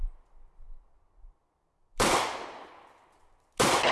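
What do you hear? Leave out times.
Gunfire.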